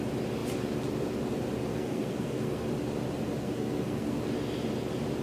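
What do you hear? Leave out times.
Steady room tone: a constant low hum under an even hiss.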